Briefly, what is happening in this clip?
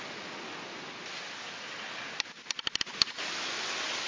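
A steady, even outdoor hiss.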